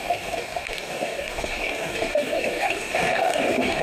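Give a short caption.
Water moving around a submerged camera.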